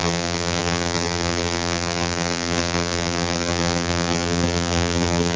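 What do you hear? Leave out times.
Muddy floodwater rushing in a torrent down a town street, a steady, unbroken rush of water.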